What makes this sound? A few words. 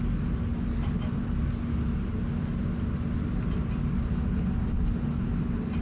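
ambient noise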